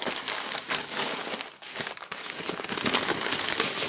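Thin wrapping paper crinkling and rustling as hands unwrap it, a dense run of crackles with a brief lull about two seconds in.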